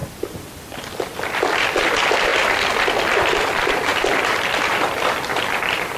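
Audience applauding, a dense patter of many hands clapping that builds up about a second in and dies away near the end.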